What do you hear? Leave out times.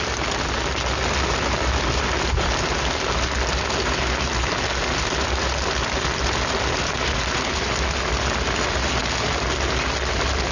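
Light rain falling, a steady even hiss.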